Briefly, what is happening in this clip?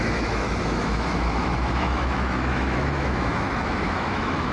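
Road traffic on a multi-lane city street.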